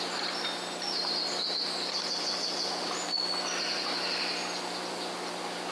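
Birds chirping and twittering over steady outdoor background noise, with a faint low hum underneath and one small click about three seconds in.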